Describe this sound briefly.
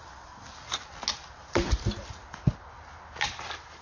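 Hatchet chopping into a thin standing tree trunk, each blow a sharp knock of steel biting wood. A few scattered strikes and one dull thump come first.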